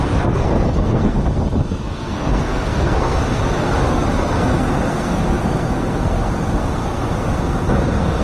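Steady low rumble of a running air-conditioning condensing unit, mixed with wind buffeting the microphone.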